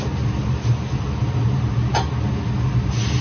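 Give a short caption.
Steady low rumble of kitchen equipment around a steel teppan griddle, with scattered sharp clicks of metal utensils on the plate.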